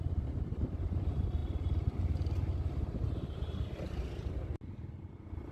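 Motorcycle riding along a street: engine and road noise with wind rumbling over the microphone. The sound drops out for an instant about five seconds in and comes back quieter, with a steadier hum.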